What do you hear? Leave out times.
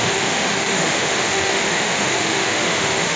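Steady rushing of a waterfall pouring into its pool, an even, unbroken noise.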